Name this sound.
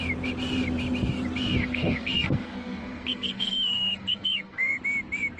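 whistling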